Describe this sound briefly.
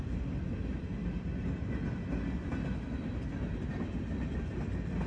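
Freight cars rolling past at close range: a steady rumble of steel wheels on the rails, with clicking as the wheels cross rail joints.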